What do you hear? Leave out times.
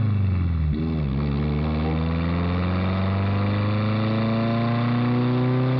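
1983 Chevette 1.6-litre four-cylinder engine pulling a light roadster up through the gears of its five-speed manual. The engine pitch rises.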